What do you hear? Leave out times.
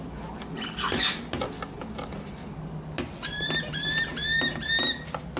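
Caique chirping.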